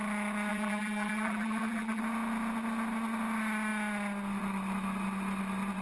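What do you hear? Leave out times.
Sport motorcycle's inline-four engine running at a steady cruise, its pitch slowly rising and falling as the throttle is rolled on and off through the curves, over a steady rush of wind.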